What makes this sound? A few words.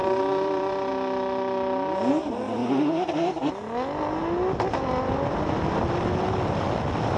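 car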